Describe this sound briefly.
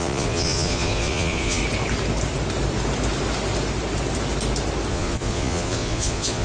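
Steady rain falling, with scattered sharp taps of single drops landing close by.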